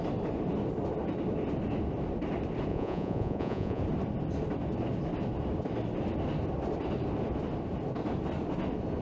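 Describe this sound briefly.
Running noise heard from inside a JR West 221 series electric train car on the move: a steady loud rumble of wheels and motors, with light clicking of the wheels over rail joints.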